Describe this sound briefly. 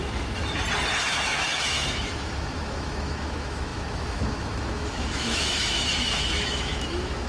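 Scania bin lorry idling with a steady low rumble, and two hissing bursts during the glass collection.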